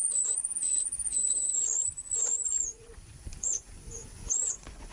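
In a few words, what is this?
bicycle brake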